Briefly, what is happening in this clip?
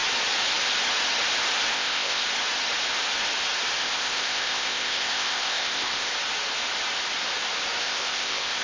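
JAGM boost-sustain rocket motor static test firing in a vertical test stand.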